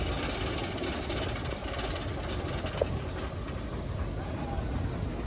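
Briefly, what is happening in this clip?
Great Coasters International wooden roller coaster train running along its wooden track, a steady low rumble.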